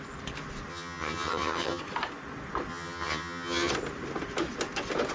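Light clicks and taps of a Chevy Silverado instrument cluster's black plastic rear housing being handled and fitted onto the cluster, with a quick run of clicks about a second in and scattered ones after.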